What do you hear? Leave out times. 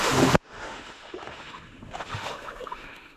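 A large carp, shot with a bowfishing arrow, thrashing and splashing at the water's surface as it is hauled to the side of an aluminium boat on the arrow line, with irregular bursts of splashing and some knocks.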